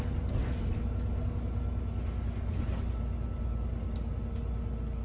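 Inside a moving bus: steady low rumble from the engine and the road, with a faint steady whine. A couple of light clicks come about four seconds in, and the rumble eases slightly near the end.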